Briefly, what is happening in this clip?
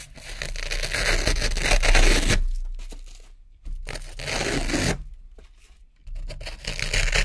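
Velcro hook-and-loop patches peeled off one after another.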